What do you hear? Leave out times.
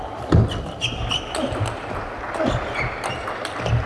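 Table tennis rally.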